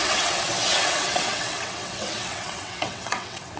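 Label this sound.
sizzling pan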